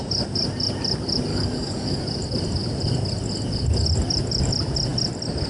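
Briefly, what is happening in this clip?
An insect chirping in a steady, high-pitched trill of rapid pulses.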